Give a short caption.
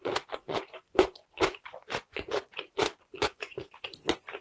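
Close-miked chewing of Korean blood sausage (sundae).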